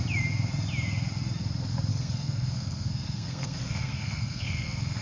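Steady low engine-like rumble. Over it come four short high calls that slide down in pitch and level off, two about a second apart near the start and two more near the end.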